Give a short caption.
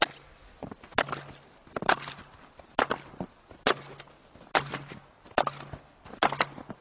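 An axe chops repeatedly into a log standing upright on a chopping block, splitting it into pieces inside a chain ring that holds the splits together.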